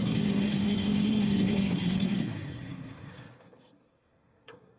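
Freshly installed truck engine idling steadily on fuel gravity-fed from a test bottle, then switched off about two and a half seconds in and running down to a stop. It is run only briefly because there is no radiator fitted yet. A single click follows near the end.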